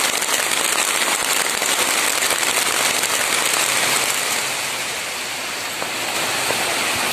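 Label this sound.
rain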